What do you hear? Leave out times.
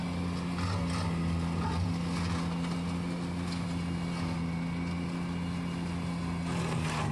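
Steiner 430 tractor's engine running steadily while driving its front flail mower through tall weeds and brush, with scattered sharp cracks and ticks as stems and sticks are chopped.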